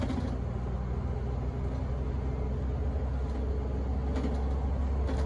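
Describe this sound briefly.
Scania N270UD double-decker bus's nine-litre five-cylinder diesel engine and driveline, heard from inside on the upper deck. It drones low and steady while the bus runs at speed.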